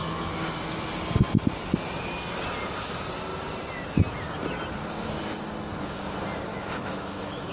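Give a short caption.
Dynam Tiger Moth RC model biplane's electric motor and propeller flying high overhead, a faint distant drone that wavers in pitch as the plane passes. A few sharp knocks.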